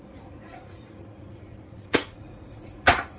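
Two sharp clicks about a second apart, with a smaller one just after the second, from a plastic spice jar's flip-top lid being snapped shut and the jar being handled on a granite worktop. A low steady hum runs underneath.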